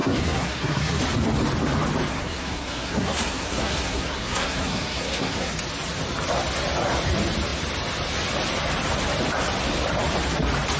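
Wind of a possible tornado rushing loud and steady, swelling in gusts, with a few sharp knocks.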